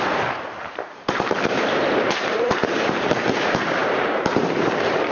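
Fireworks: a hissing launch of sparks from the ground, then from about a second in a sudden, dense, continuous crackling with scattered sharp pops.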